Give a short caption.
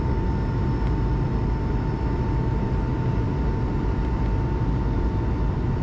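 Steady cabin noise of an Airbus A220-300 in flight: a loud, deep rumble of airflow and Pratt & Whitney PW1500G geared turbofans, with a thin, steady high whine above it.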